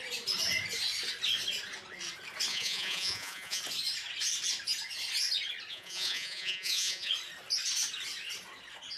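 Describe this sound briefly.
Budgerigars chirping and squawking: a dense run of short, high calls and squeaks with no break.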